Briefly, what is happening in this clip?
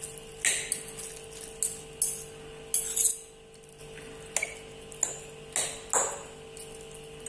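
Two metal forks clinking and scraping against a ceramic plate at irregular intervals as they pull fried haddock fillets apart into shreds, over a steady low hum.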